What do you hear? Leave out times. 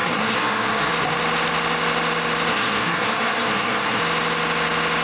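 A machine running with a steady, unchanging hum, with a few faint knocks of a hand tool on metal.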